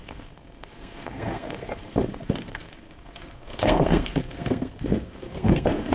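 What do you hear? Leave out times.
Scraping and rubbing of clothes and body against a rough stucco wall as a person climbs along it, picked up close on a body-worn camera over a steady low rumble.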